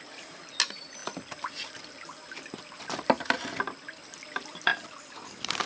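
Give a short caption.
A knife chopping a notch into a green bamboo pole. Quieter scraping and a few taps come first.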